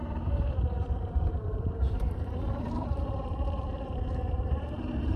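Drivetrain whine of a 1/10 scale RC crawler, its Hobbywing Fusion 1800kv brushless motor and gears changing pitch up and down as the throttle varies, over a steady low rumble.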